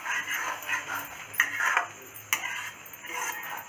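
A metal spatula stirs and scrapes thick chicken masala around a metal kadai in repeated strokes, clacking against the pan's side a few times.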